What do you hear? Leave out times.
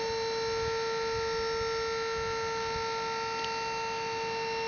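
Electric-hydraulic tipper pump running steadily as the trailer tray tips up, giving a constant whine that holds one pitch.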